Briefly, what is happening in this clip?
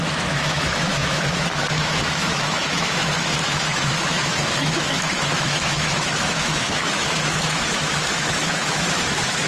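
A stream running: a steady rush of flowing water.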